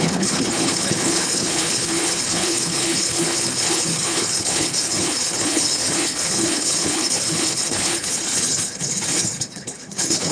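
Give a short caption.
Circa-1890 hand-crank generator cranked fast.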